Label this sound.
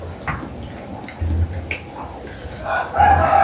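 rooster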